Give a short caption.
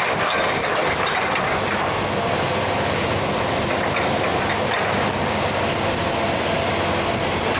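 Heavy construction machinery running steadily.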